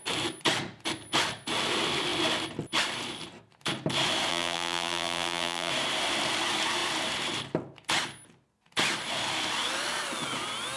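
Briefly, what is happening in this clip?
Milwaukee cordless drill spinning a Kingrinder hand coffee grinder in place of its crank, grinding a handful of beans.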